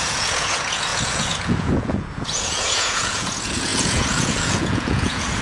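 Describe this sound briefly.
Thunder Tiger Sparrowhawk XB brushless electric RC buggy driving across a grassy, leaf-covered lawn, with wind rumbling on the microphone.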